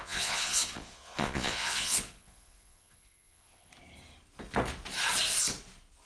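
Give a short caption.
Low-angle jack plane with a 38-degree bevel-up blade cutting along mahogany.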